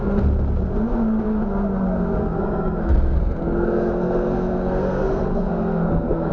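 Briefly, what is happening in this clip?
The engine of a small manual-gearbox race hatchback, heard from inside its cabin, running hard under racing load.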